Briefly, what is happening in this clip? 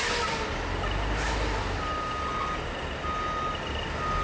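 Dump truck's diesel engine running steadily while it tips its load of dirt.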